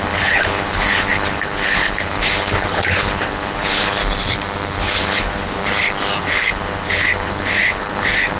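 Pink brush drawn repeatedly through a cat's fur, each stroke a short soft rasp, coming about one and a half to two times a second. A single sharp click sounds about two and a half seconds in.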